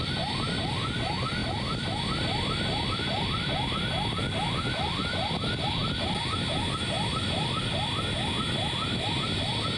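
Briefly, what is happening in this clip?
Turbofan engines of a four-engine BAe 146-family jetliner running as it taxis, a steady jet whine with a high, even tone.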